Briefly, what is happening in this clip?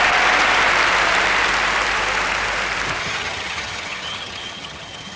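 Audience applauding.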